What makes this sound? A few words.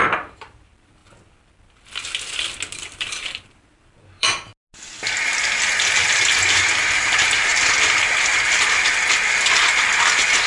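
water tap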